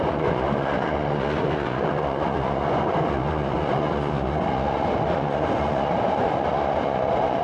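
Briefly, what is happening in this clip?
Electric commuter train running, heard from inside the front car: steady running noise of wheels on rails.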